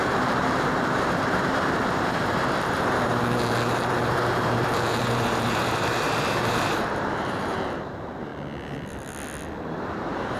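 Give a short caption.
Airflow rushing over the microphone of a camera carried on a Phoenix 2000 RC electric motor glider flying in strong wind.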